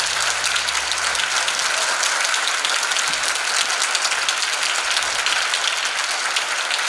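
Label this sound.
audience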